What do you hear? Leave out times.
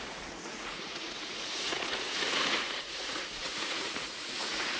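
Skis sliding and scraping over groomed snow, the hiss swelling and fading in surges.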